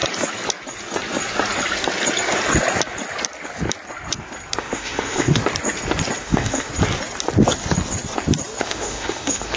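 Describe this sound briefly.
Footsteps of a person walking on a lane, with irregular clicks and knocks from the handheld camera.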